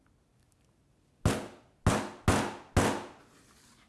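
Four sharp hammer blows on a nail set in a wooden table, about half a second apart, each dying away quickly.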